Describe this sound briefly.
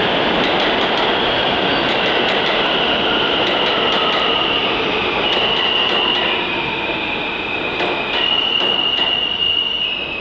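R160 subway train pulling into the station and slowing: a loud rumble and rattle of wheels on rail, with rapid clacks over the rail joints that thin out as it slows.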